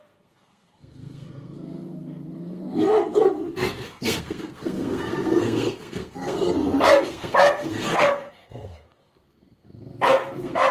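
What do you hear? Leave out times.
Labrador retriever growling and barking in three bouts, each low growl building into a run of sharp barks.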